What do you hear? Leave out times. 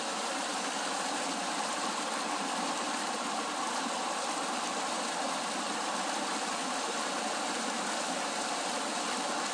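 Mountain stream water rushing steadily over rocks in a small cascade, heard close up as an even, loud hiss.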